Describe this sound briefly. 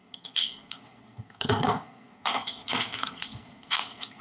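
Scissors cutting green craft paper and the paper rustling as it is handled.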